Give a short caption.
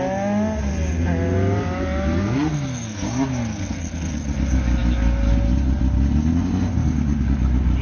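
Small race cars' engines revving hard at a hillclimb start line and accelerating away, in three clips cut one after another; in each the engine pitch climbs and falls several times with the revs and gear changes.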